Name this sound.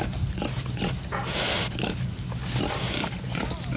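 pig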